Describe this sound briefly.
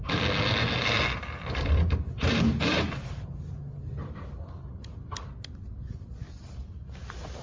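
Workers taking apart an old garage door.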